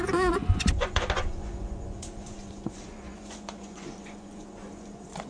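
A loud, wavering voice-like sound that cuts off about half a second in. Then a steady low hum with a few faint scrapes and ticks from a metal spoon scraping ladyfish flesh off the bones on a plastic cutting board.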